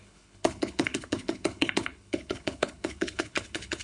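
Stiff bristle brush stabbed against a stretched canvas, dabbing on acrylic paint: a fast run of light taps, about seven a second, starting about half a second in.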